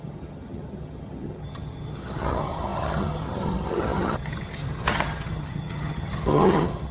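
A knife scoring a thin sheet of wood veneer along a metal straightedge: a dry scraping stroke lasting about two seconds. Then a sharp click, and a brief rustle as the cut veneer strip is lifted away.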